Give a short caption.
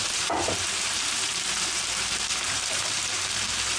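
Strips of gyros meat and onions sizzling steadily in a frying pan.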